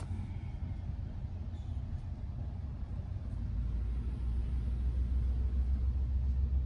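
Deep rumble of a moving diesel-hauled commuter train heard from inside a Bombardier BiLevel coach, growing louder about halfway through.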